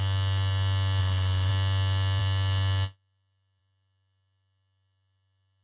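A loud, steady electric buzz with a strong low hum at its core, lasting about three seconds and cutting off abruptly, leaving a faint low hum.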